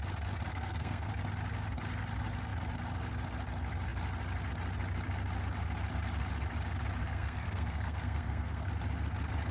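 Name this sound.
radial aircraft engine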